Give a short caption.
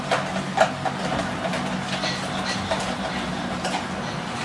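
Hand wire whisk beating a runny kefir batter in a plastic bowl.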